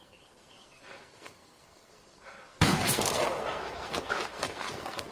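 A single loud gunshot about two and a half seconds in, a sharp crack that trails off in a long echo, followed by scattered rustles and knocks in the dry forest undergrowth.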